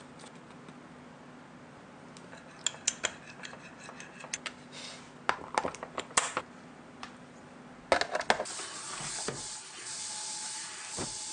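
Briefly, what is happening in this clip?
A metal spoon clinking against a small glass bowl, and plastic containers knocking and clicking shut on a counter, as scattered sharp taps.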